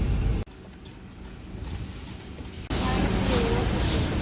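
Low rumble of a car driving slowly over a rough dirt road, heard from inside the cabin, which cuts off abruptly about half a second in. After a quieter stretch, steady loud outdoor noise starts suddenly near the end.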